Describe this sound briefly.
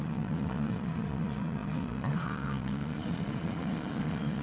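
JCB 3DX backhoe loader's diesel engine running steadily under digging load as the backhoe arm works a trench.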